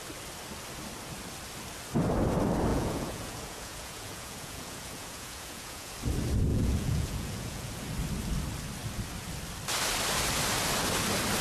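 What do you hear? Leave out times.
Rain and thunder.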